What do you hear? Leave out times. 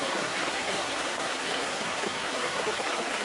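Running water: a steady, even rush of flowing water, with a few faint clicks over it.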